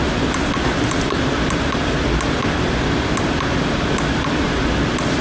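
Small push buttons on an LED frequency counter module pressed repeatedly to step a digit through its values, each press a short click, often in quick pairs, roughly one or two presses a second.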